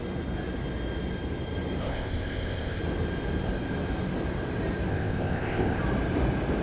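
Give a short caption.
PATH subway train pulling out of an underground station: a steady rumble of wheels and motors that builds as the cars pass.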